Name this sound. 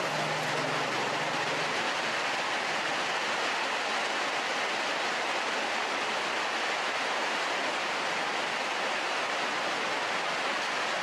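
noise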